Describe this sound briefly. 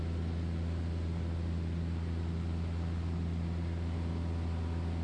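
Super Decathlon's four-cylinder Lycoming engine and propeller droning steadily at constant power, heard from inside the cockpit.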